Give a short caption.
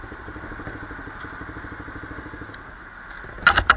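Brixton BX 125 R's single-cylinder four-stroke engine accelerating under load.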